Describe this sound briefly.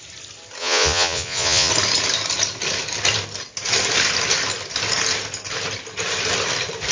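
Small seashells (liswit) being washed in water.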